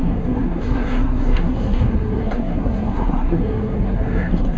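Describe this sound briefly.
Steady low rumble inside a passenger train carriage.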